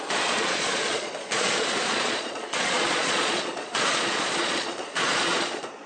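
Passenger train cars rolling past at speed, wheels clattering over the track: a loud rush of wheel-on-rail noise that surges sharply about every second and a bit as each car's trucks go by, then dies away near the end as the last car clears.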